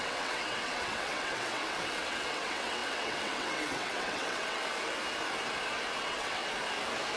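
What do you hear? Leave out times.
Handheld hair dryer running steadily on a high setting, a continuous rush of air with a thin high whine, used to blow-dry sections of hair.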